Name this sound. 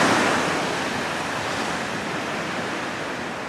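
ocean waves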